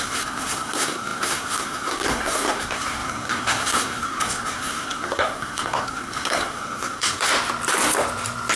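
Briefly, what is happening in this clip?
Unpacking noises: a styrofoam packing insert handled and a plastic bag crinkled, making scattered taps, knocks and rustles, with two louder crinkles of plastic late on. A faint steady hum runs underneath.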